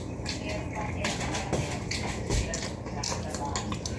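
Spoon and fork clicking and scraping against a plate as pasta is scooped up, a string of short, sharp clicks, with faint voices in the background.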